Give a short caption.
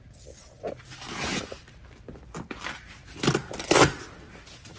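Velcro (hook-and-loop) fasteners being pulled apart and pressed together on an upholstered pedicure-chair backrest, with handling rustle: a few short rasping rips.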